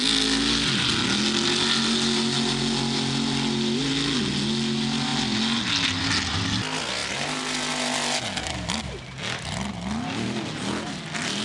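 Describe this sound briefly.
Off-road race buggy's engine revving hard, its pitch rising and falling over and over as the throttle is worked through the turns of a dirt course. Under it runs a constant rush of spinning tyres throwing dirt.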